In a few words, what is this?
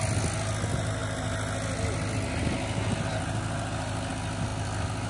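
tractor engine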